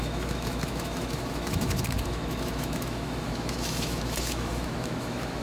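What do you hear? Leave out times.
Bakery kitchen work.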